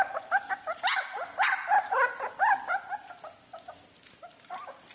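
Young puppies yipping and whining as they eat their first solid food, a quick run of short high squeaks several a second that dies down after about three seconds, with a few more near the end.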